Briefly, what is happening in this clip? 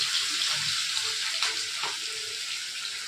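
Marinated chicken kebab pieces deep-frying in hot oil in a kadai.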